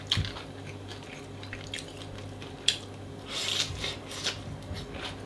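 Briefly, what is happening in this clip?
A person eating: utensils clicking irregularly against bowls and plates, with chewing and crunching of hard, sun-dried fried fish. A steady low hum runs underneath.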